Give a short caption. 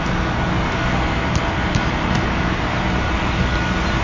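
Steady low outdoor rumble, with a few sharp thuds of soccer balls being struck during goalkeeper shooting drills.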